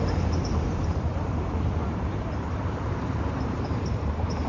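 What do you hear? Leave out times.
Steady low rumble of vehicle traffic or a moving vehicle, with faint voices in the background.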